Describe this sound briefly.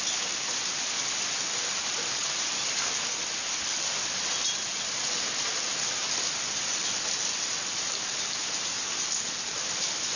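Hail pelting down in a dense, steady hiss, with scattered sharp clicks of hailstones striking hard surfaces.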